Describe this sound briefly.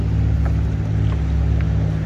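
A boat motor running at a steady low hum, even in pitch.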